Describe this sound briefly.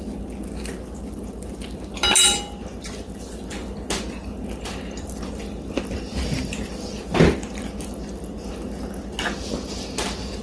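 Eating crab with the hands: wet sucking and smacking at shell pieces.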